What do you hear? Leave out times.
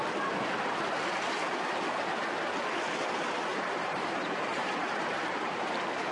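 Steady, even rushing noise with no distinct tones or events.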